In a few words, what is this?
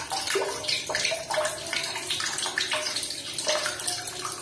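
running water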